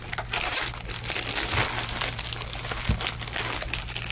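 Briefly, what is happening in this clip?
Foil trading-card pack wrappers crinkling and tearing as they are peeled open by hand, in quick irregular crackles all the way through, over a faint steady low hum.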